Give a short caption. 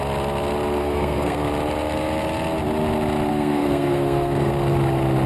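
Ducati 848 Evo sport bike's V-twin engine under hard track riding, its pitch climbing and falling with the throttle and jumping at several gear changes, over steady wind rush.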